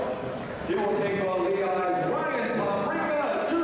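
A man's voice, sounding continuously with a brief dip just under a second in; its words cannot be made out.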